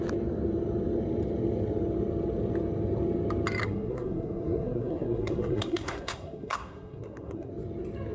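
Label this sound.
portafilter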